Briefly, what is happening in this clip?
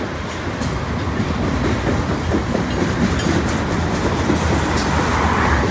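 Freight train cars, covered hoppers and tank cars, rolling past with their wheels running on the rails as a steady rolling noise.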